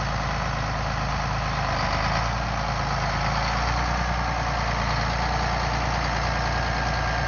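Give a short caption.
Large John Deere row-crop tractor's diesel engine running steadily as the tractor creeps along.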